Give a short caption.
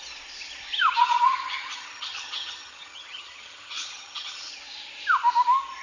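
Chestnut-headed partridge calling: a whistle sliding down.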